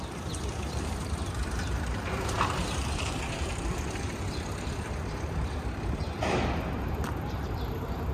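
Outdoor city ambience by a river: a steady, fluctuating low rumble of distant traffic and air, with a couple of brief louder sounds about two and a half and six seconds in.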